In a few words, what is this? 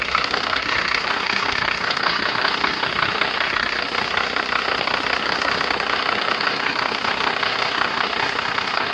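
diesel engine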